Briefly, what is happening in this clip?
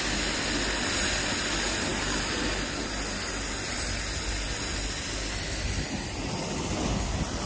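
Helicopter flying nearby: a steady rushing drone of rotor and turbine, with wind buffeting the microphone.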